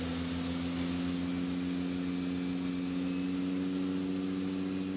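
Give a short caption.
A de Havilland Canada DHC-6 Twin Otter's two PT6A turboprop engines and propellers droning steadily, heard from the cockpit, with a faint high turbine whine.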